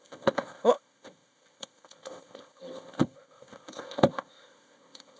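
A car door being opened from inside, with a Siberian husky moving about close by: a scatter of short clicks and knocks, a few with a brief falling edge, spread over several seconds.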